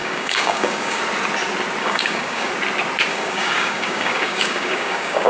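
A person chewing a mouthful of sauce-glazed chicken close to the microphone, with a few sharp wet clicks and smacks from the mouth.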